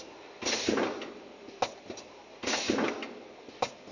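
QGQ750 automatic aerosol filling line's pneumatic heads cycling about every two seconds: two half-second blasts of air hiss, each followed about a second later by a single sharp clack.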